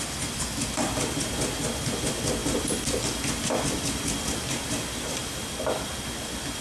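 Small hex screwdriver turning screws into a carbon-fibre RC helicopter frame: a run of faint light clicks, about four a second, that stops near the end, with three louder knocks of parts against the frame.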